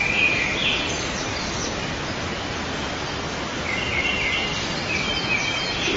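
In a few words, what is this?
songbird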